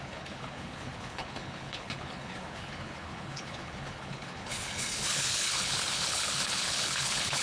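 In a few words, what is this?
frying meat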